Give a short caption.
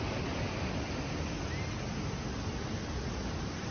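Steady rushing of a large waterfall and rapids, white water pouring over wide rock ledges.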